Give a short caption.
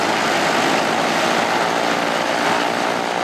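A group of light single-engine propeller airplanes running their piston engines together, a loud steady drone of engines and propellers.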